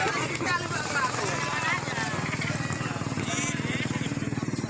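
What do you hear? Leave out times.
Spectators' voices chattering over one another around a football pitch.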